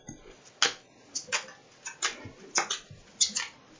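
Oracle cards being shuffled by hand: a string of faint, irregular clicks of cards slapping against each other.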